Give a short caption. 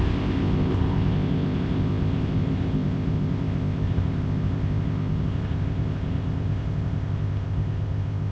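Car driving on a wet, snowy road, heard from inside the cabin: a steady rumble of engine and tyre noise.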